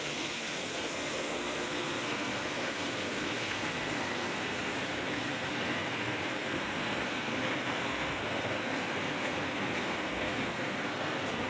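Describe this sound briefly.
Piston air compressors and vacuum pump of an oxygen generator plant running together, a loud, steady mechanical din that does not change, while the plant builds oxygen pressure.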